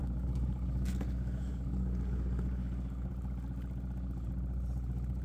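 Evinrude 115 two-stroke outboard motor running steadily at slow trolling speed, with a single sharp click about half a second in.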